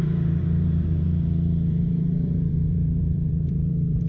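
Bass boat's motor running at a steady speed, a low even hum that does not change, with a few faint ticks near the end.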